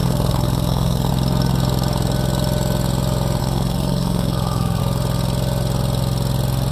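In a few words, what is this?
skid steer engine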